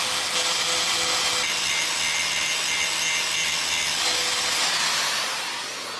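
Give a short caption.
Angle grinder grinding down the brake adjuster locking bolt on a Series 1 Land Rover's rear brake backing plate, so that it no longer sits proud against the brake shoe. The grinding tone shifts a couple of times as the disc bites.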